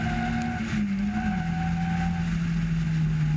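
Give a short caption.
Sports racing car's engine heard from the cockpit at race pace.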